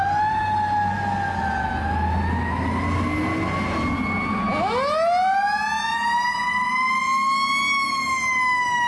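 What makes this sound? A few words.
fire truck siren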